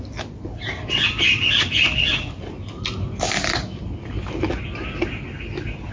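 Close-up chewing of a crunchy mouthful of bamboo-shoot salad wrapped in a fresh leaf, with wet mouth clicks and lip smacks; the crunchiest stretch is about a half to two seconds in.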